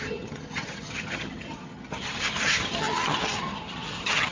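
Sheets of a spiral-bound paper pad being handled and turned, a faint rustling of paper that comes in short swells.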